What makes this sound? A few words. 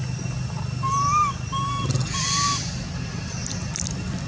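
animal call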